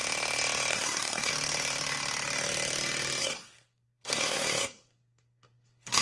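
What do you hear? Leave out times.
Impact wrench hammering on the forcing screw of a ball joint press in a run of bursts.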